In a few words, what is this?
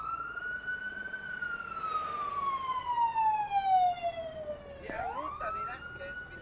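ambulance siren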